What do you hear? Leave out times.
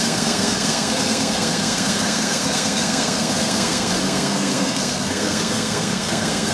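Ford 5.0 HO V8 of a 1987 Mustang LX idling steadily.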